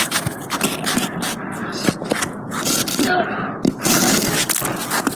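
Handling noise from a phone being carried and moved: irregular rubbing, scraping and clicking against the microphone, with one sharp knock about three and a half seconds in.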